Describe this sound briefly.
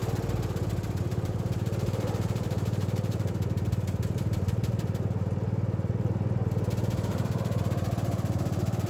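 Small rice thresher running steadily while bundles of harvested rice stalks are fed into its drum: a continuous machine drone with a low hum and a dense hiss over it.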